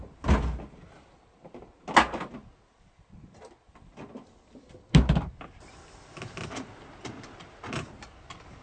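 A plastic fuel can and the lid of a stern deck locker knocking three times in the first half as the can is stowed. Then comes a run of small irregular clicks and rope noise from a 4-to-1 pulley tackle on the topping lift as an inflatable dinghy is hauled up.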